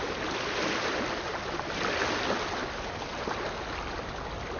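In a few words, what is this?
water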